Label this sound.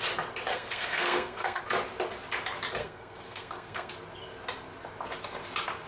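paper bag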